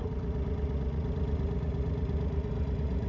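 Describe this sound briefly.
Komatsu WA20-2E wheel loader's 1,200 cc three-cylinder 3D78 diesel engine running steadily at an even speed, heard from inside the cab, with a steady whine over the rapid firing beat.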